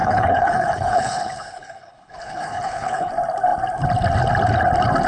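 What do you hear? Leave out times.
Scuba divers breathing through their regulators underwater.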